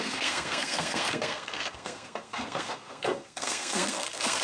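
Clear plastic bubble wrap rustling and crinkling as a wrapped item is lifted out of a box and handled, loudest near the end.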